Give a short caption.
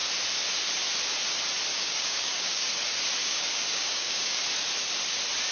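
Waterfall plunging into a pool: a steady, even rush of falling water.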